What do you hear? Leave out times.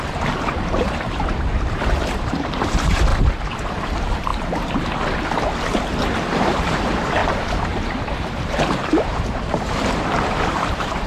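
Sea water lapping and splashing against a kayak as it is paddled along.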